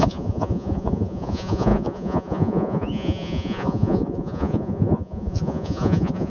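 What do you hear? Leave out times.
Wind buffeting an outdoor camera's microphone in gusts.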